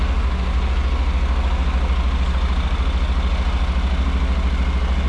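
Motorcycle engine idling steadily, an even low pulsing with no change in revs.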